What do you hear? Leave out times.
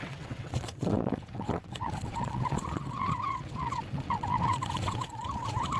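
Mountain bike riding down a rough trail: the tyres rumble and the bike rattles and knocks over the ground.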